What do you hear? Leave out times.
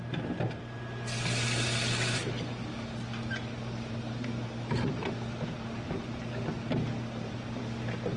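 Hard plastic clicks and knocks as the lid of a plastic water container is pressed down and handled.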